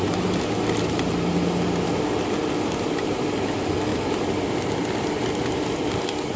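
Gemmy airblown inflatable's built-in blower fan running with a steady hum while it inflates the decoration.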